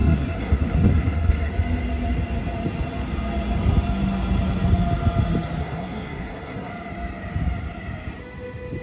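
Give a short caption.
Double-deck regional push-pull train passing, a continuous rumble of wheels on rail with a few clacks over rail joints.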